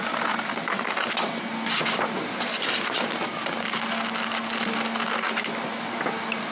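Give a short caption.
A sheet of printer paper rustling and crinkling as it is handled, with scattered small knocks. A faint steady hum runs underneath.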